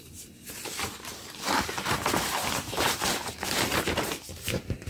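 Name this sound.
paper rustling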